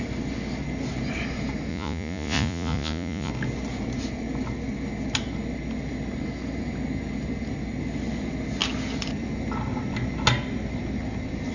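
Light metallic clicks and taps of a screwdriver and wrench working on a brass ball valve, taking off its handle, scattered over a steady background hum; the sharpest click comes near the end.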